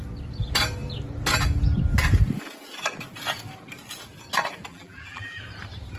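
Footsteps clicking on hard ground, a handful of sharp steps, over a low wind rumble on the microphone that cuts off about two and a half seconds in. A bird calls a few times about five seconds in.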